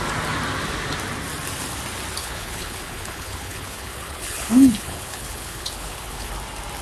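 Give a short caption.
Steady hiss of rain mixed with beef skewers sizzling on a tabletop grill, with low rumbles now and then.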